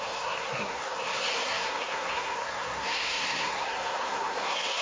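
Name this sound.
leopard and porcupine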